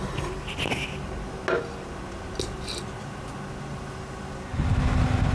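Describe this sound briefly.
Kitchen handling sounds.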